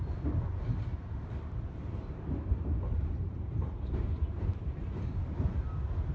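Bombardier-built R62A subway car running along elevated track, heard from inside the car: a steady low rumble of wheels on rail with irregular clatter.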